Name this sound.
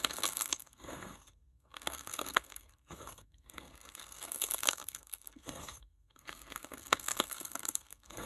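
slime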